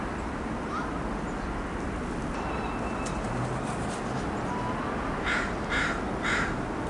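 A crow cawing three times in quick succession, over a steady low background rumble.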